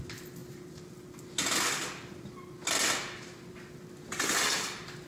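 Curtains being drawn shut: three rough sliding swishes, about a second and a half apart.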